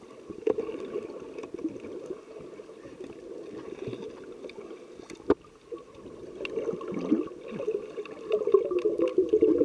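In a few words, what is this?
water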